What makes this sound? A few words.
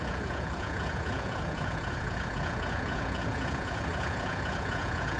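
truck engine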